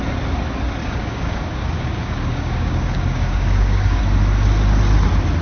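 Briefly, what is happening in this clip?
Bus engines running in a terminal lot, a steady low rumble with a held hum.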